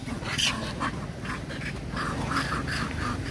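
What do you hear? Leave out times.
Long-tailed macaques calling in a fight.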